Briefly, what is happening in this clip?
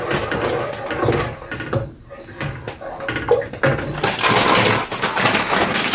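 Wooden spoon knocking and scraping in a pot while stirring a thick cheese sauce.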